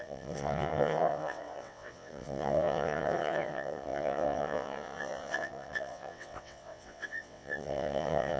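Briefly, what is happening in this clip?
Scuba diver breathing through a regulator underwater.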